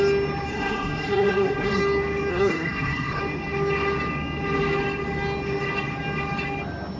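CNC router spindle whining steadily at high speed while its bit carves a relief pattern into meranti wood, with the rough noise of the cut underneath. The whine falls away briefly about six and a half seconds in, then returns.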